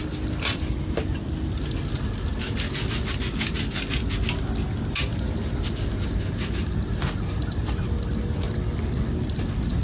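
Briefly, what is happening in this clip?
Night insects chirring steadily at one high pitch.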